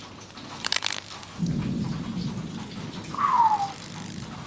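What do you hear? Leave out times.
High-current electric arc burning on a graphite pencil lead clamped between jumper-lead clamps, crackling and sizzling irregularly with several louder bursts as the lead burns away and breaks down in the air.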